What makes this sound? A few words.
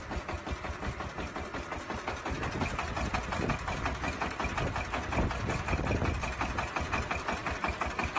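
motor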